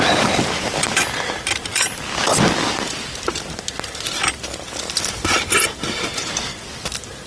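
Knife cutting a steak on a wooden board, with irregular sharp taps and clicks of the blade against the board, a few louder ones about one and a half, two and a half and five and a half seconds in, over soft rustling of a winter jacket.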